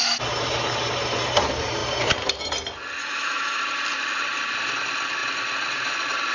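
Machine-shop cutting of steel angle iron: a horizontal band saw cutting, then a stretch of scraping with a few sharp clicks. About two and a half seconds in, a Bridgeport milling machine's end mill starts a steady whining cut, milling a slot in the angle iron.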